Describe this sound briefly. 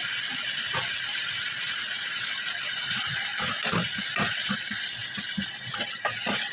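Wooden spoon stirring meat and vegetables in a nonstick saucepan, with irregular knocks and scrapes of the spoon against the pan over a steady sizzle of food frying.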